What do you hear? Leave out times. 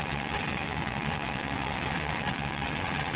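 Diesel engine of a crane truck running steadily.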